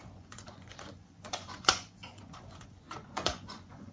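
Clear plastic candle mold clicking and knocking as it is handled and pulled apart to release a wax candle: a few sharp clicks, the loudest just before two seconds in.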